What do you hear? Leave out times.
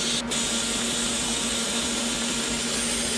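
TIG welding arc on a stainless-steel exhaust manifold flange: a steady hiss over a low, constant hum.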